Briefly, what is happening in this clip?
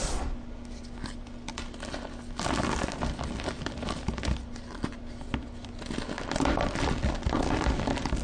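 Blocks of blue gym chalk being crushed and crumbled by gloved hands in a tub: irregular crunching and crackling, with two soft powdery hisses as chalk is squeezed and a couple of dull thumps.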